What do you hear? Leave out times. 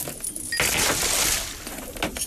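Anchoring gear going over the side of a small boat: splashes of water with clattering knocks of gear against the boat.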